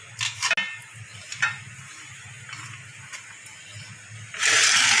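Light scattered clicks and taps of kitchen handling around an aluminium karai over a low steady hum, then a short loud rushing noise near the end.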